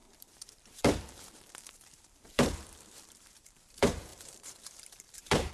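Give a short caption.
An axe chopping dry, dense deadwood. A few scattered lighter knocks and clicks come first.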